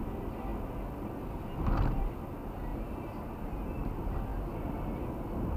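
Steady road and tyre noise of a car driving on a wet expressway, heard from inside the cabin, with a brief louder burst of noise about two seconds in.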